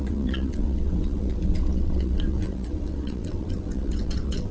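A toothpick stirring a thick mixture in a small glass bowl, giving faint, irregular light clicks against the glass that come more often in the second half.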